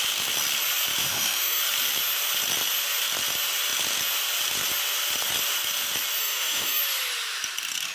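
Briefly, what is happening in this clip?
Angle grinder with an abrasive disc grinding the broken tip of a twist drill bit clamped in a sharpening jig, regrinding its point to about 118–120 degrees: a steady high whine over a gritty grinding hiss.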